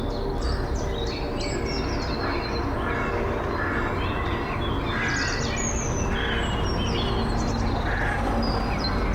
Soundscapes > Urban
20250413 0954 Kiel Koldingstr
Street Cafe on a quiet Sunday morning: birds singing, in a distance church bells, some pedestrians and distant traffic noise.
soundscape, town, street, field-recording, city, urban, ambience